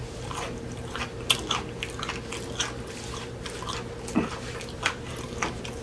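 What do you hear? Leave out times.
Close-up chewing and crunching of crisp fried seafood batter: a run of irregular small crunches and mouth sounds, over a faint steady hum.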